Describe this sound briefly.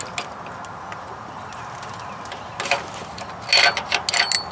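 Metal clinking and clatter from hands working on an exhaust oxygen sensor in a flat-six's exhaust manifold. Sharp, irregular clinks come in clusters, some with a brief metallic ring, over a faint steady hum.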